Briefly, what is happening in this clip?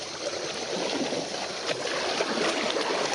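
Moving water splashing and lapping in an uneven wash.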